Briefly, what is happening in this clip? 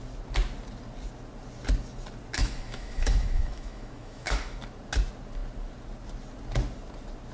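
Cardboard trading cards being flipped through by hand, one card at a time.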